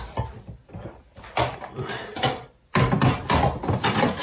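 Clinks and knocks as a cake tin is set down into an air fryer basket and the basket is pushed back into the air fryer: a run of sharp clicks and thuds, sparse at first and coming closer together in the last second and a half.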